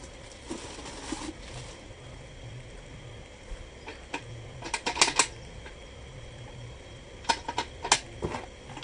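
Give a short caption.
Plastic wrapping rustling and crinkling in short bursts, with scattered clicks and light knocks of plastic and metal stand parts handled in a cardboard box.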